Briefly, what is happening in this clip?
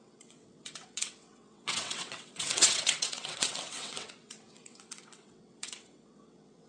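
A gloved hand sprinkling and spreading grated cheese over chilli on a baguette on a parchment-lined baking tray: soft rustling and crinkling in several short spells with quiet gaps between.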